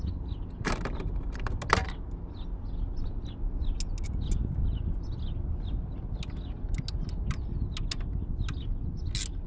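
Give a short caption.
Screwdriver tightening the small mounting screws of an ignition control module inside a distributor: scattered small metallic clicks and scrapes.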